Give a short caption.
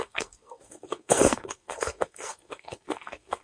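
Close-up crunching and chewing as a person bites into crispy-coated boneless fried chicken, a steady run of crackly chews with several louder crunchy bites.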